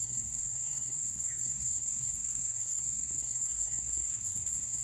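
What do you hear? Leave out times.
Insects giving a steady, unbroken, high-pitched drone, over a low steady rumble.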